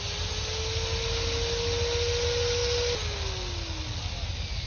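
Corded electric drill boring into a floor: the motor spins up with a rising whine, runs steady with the bit grinding into the floor, then is released about three seconds in and winds down with a falling whine.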